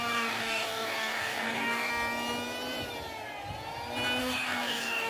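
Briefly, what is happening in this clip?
Hitachi (HiKOKI) electric hand planer switched on, its motor spinning up with a rising whine and settling into a loud, steady high whine as it is pushed along a wooden board.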